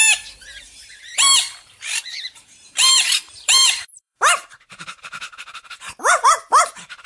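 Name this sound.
animal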